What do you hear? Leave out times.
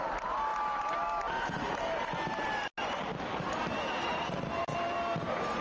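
Large fireworks display, dense crackling and sharp bangs, over a crowd cheering and calling out, their voices rising and falling.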